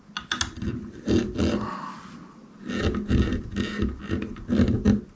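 Small hand screwdriver turning a machine screw into a chrome window-frame bracket, with metal scraping and clicking as the screw is driven. Low vocal straining sounds come from the person working, mostly in the second half.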